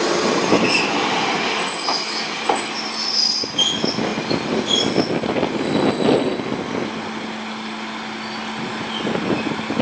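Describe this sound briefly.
JR Kyushu KiHa 40-series diesel railcar arriving.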